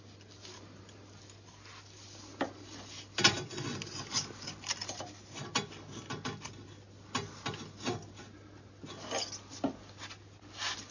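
Irregular metallic clicks and scrapes of a wrench and feeler gauge working the rocker arm adjuster screw of an air-cooled 250 cc single-cylinder ATV engine while the exhaust valve clearance is set. It starts about three seconds in.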